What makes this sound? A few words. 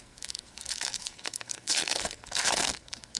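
card pack wrapper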